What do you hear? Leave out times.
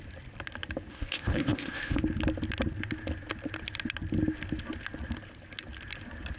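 Rough, choppy sea slapping and splashing against a Hobie Revolution 11 pedal kayak's hull, over a steady rush of water and wind. Many sharp, irregular taps of spray and water hit the camera housing throughout.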